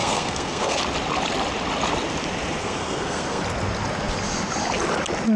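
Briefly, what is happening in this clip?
Wind rumbling on the microphone over river water.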